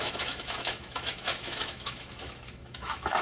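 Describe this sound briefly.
Scattered light clicks and rustles of empty plastic packaging and items being handled as they are taken from a bag.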